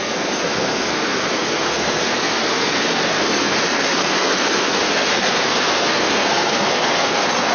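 Water rushing over a low weir in a village stream, a steady rush that grows louder toward the middle.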